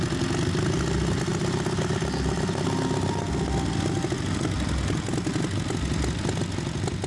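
A motorcycle engine running steadily at low speed, its firing heard as rapid, uneven pops.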